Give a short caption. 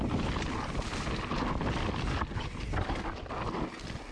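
Wind buffeting the microphone over the rumble and crunch of mountain-bike tyres rolling fast down a dry dirt trail with loose stones.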